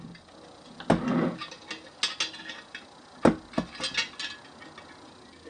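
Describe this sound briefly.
Metal parts of a one-arm bandit mechanism clattering and clicking against each other and the workbench as the metal base plate is handled and turned over.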